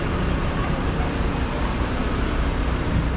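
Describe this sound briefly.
Steady low rumble of idling vehicle engines under a wash of street noise.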